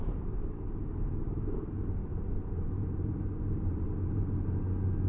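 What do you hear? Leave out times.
Touring motorcycle cruising at a steady highway speed: an even, unchanging drone of engine, wind and tyres picked up by the bike's own camera.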